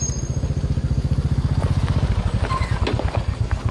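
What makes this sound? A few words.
engine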